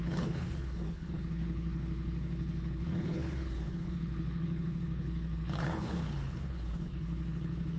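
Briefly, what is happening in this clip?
Triumph Speed Twin's parallel-twin engine running through a Nuke aftermarket exhaust with x-pipe.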